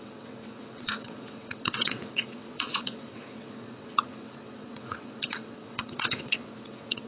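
Typing on a computer keyboard: single keystroke clicks in short, irregular runs with pauses between them, over a faint steady hum.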